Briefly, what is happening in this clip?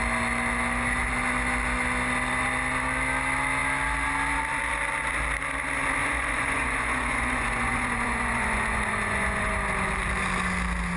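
Motorcycle engine heard from the bike being ridden, running at a steady road speed, its note rising and falling gently with the throttle.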